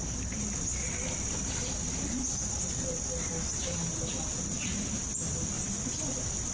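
A steady, high-pitched insect chorus drones without a break, with a few faint clicks and taps over it.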